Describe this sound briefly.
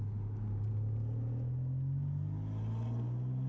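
1981 DeLorean DMC-12's Stage-2 PRV V6 engine, heard from inside the cabin, running at steady revs while cruising.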